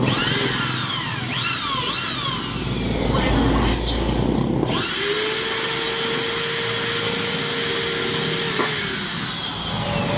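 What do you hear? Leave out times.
Corded electric drill boring into the alloy hub of a motorcycle rear wheel, drilling the hub for a rear disc brake conversion. The motor speeds up and slows several times with rising and falling whines.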